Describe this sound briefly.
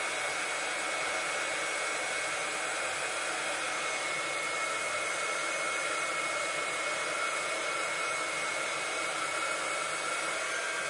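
Handheld craft heat gun running steadily, a rush of blown air with a faint motor whine, drying glue.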